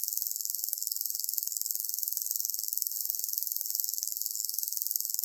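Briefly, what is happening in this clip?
Steady high-pitched hiss and nothing else, with no change through the whole stretch: no drilling or machine sound can be heard.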